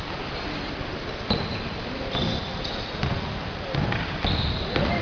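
Basketball bouncing on a wooden gym court, a few irregular thumps, mixed with short high-pitched squeaks of sneakers on the floor.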